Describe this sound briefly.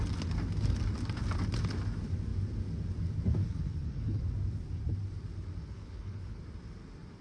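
Car driving through heavy rain: a steady low rumble of tyres on the wet road under a hiss of rain, with two louder stretches of hiss.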